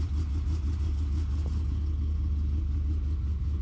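A motor-vehicle engine running steadily, a deep low drone with no revving.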